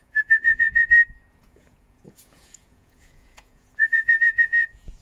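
Two quick runs of high whistled chirps, about seven short notes each at roughly eight a second and rising slightly in pitch: one about half a second in, the other about four seconds in.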